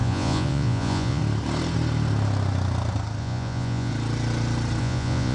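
Kymco Maxxer 250 quad's single-cylinder four-stroke engine idling steadily, its exhaust blowing through a rubber glove stretched over the tailpipe.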